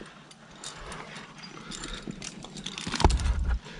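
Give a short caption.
Metal climbing gear clinking and jangling, a scatter of sharp clicks.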